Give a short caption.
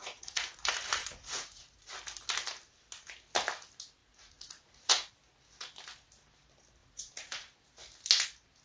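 Dry seed husks crackling and crunching under the soles of black Nike Air Max Plus (Tn) sneakers as the feet step and grind on them: many short, irregular crunches throughout.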